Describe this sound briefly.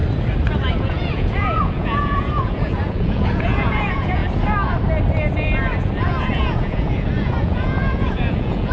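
Young children's voices calling out at intervals, high-pitched and scattered, over a steady low rumble.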